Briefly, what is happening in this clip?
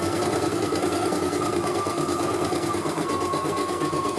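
CNY E900 computerized embroidery machine stitching a design, the needle running in a fast, steady rhythm under a whining tone that steps up and down in pitch a few times.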